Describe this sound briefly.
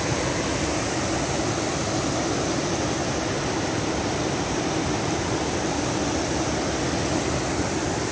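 Mountain stream rushing over rocks: a steady, even rush of water with no let-up.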